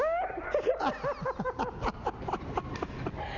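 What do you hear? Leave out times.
Uncontrollable laughter: fits of rapid pulsing laughs that rise and fall in pitch.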